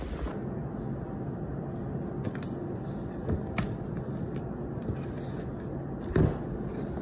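Handling sounds at a desk: a few light clicks and taps, then one sharp knock about six seconds in, as a smartphone is set down on the desk, and a smaller knock near the end.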